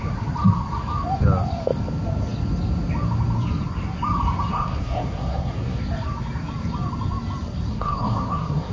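A bird calling over and over in short warbling phrases, with a few sharp knocks about a half to one and a half seconds in.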